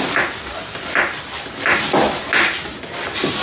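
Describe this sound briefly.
Kitchen knife chopping a white onion on a chopping board: a dozen or so uneven knife strikes against the board, some louder than others.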